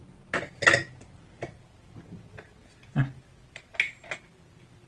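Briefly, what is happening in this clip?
A handful of light, separate clicks and taps as small metal parts, spacer washers and the fan impeller, are handled and fitted onto a vacuum cleaner motor's shaft.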